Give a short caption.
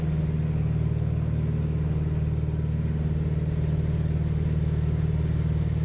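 Aerobatic biplane's piston engine and propeller running loud and steady, with rushing wind heard from the open cockpit.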